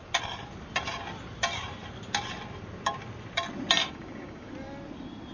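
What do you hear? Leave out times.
Steel spatula clinking against a large flat pav bhaji griddle.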